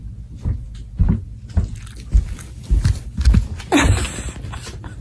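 Shiba Inu moving about on a padded dog bed right up against the microphone: a run of soft thumps and fabric rustles from its paws and body, the heaviest about three and a half seconds in, followed by a short breathy noise.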